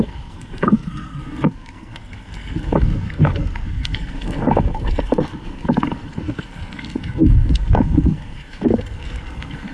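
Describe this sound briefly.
Muffled water noise picked up by a camera underwater: a low rumble of moving water with frequent irregular knocks and clicks.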